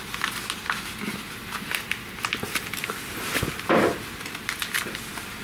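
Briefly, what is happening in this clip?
Clear plastic file-folder collar crinkling and clicking as it is handled and turned around a cat's neck: a run of short, irregular crackles.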